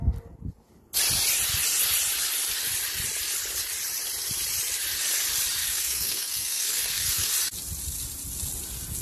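Pistol-grip garden hose nozzle spraying water onto an air-conditioner condenser coil, rinsing dirt out of the fins from the outside. The spray starts with a loud hiss about half a second in and turns a little duller near the end.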